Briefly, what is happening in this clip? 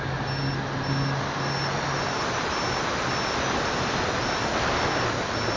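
Wind rushing over a camera mounted on a Dynam DC-3 RC model plane in flight, with the hum of its twin electric motors and propellers.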